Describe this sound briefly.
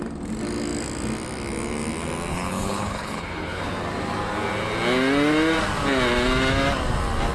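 Yamaha RX-King two-stroke motorcycle engine heard from the rider's seat while cruising, with wind noise on the microphone.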